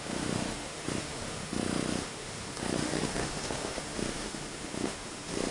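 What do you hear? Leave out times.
Young cat purring softly.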